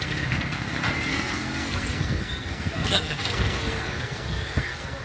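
Street traffic noise with a motorcycle engine running close by and indistinct voices mixed in; a brief sharp knock or click sounds nearly three seconds in.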